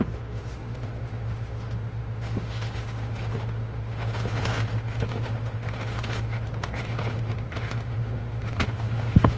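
Sheets of tracing paper and graphite paper being lifted and moved on a table, rustling and crinkling, with a few sharp light taps near the end over a low steady hum.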